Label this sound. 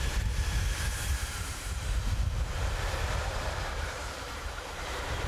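freight train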